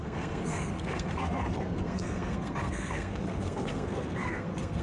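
A tired Saint Bernard panting as it is helped up stone steps, with crows cawing now and then in the background.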